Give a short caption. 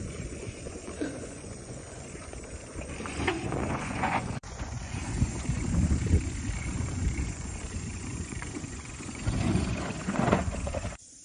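Mountain bikes rolling over dirt trail as riders pass close by, tyres rumbling on the ground.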